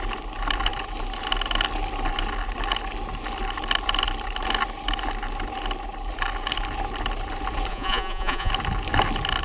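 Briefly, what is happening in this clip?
Mountain bike rolling over a bumpy grass-and-dirt forest track: continuous rattling of the bike and crunching tyre noise, close to the microphone.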